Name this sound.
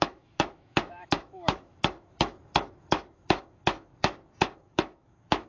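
hammer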